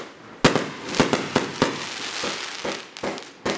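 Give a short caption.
A 49-shot consumer firework cake firing in rapid succession: shots launching and bursting into crackling flowers, with dense crackle between the louder reports.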